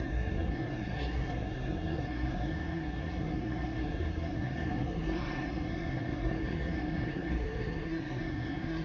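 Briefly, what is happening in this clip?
IAE V2500 turbofan of an Airbus A321 heard from inside the cabin while climbing after takeoff: steady engine and rushing air noise with a constant drone of several held tones.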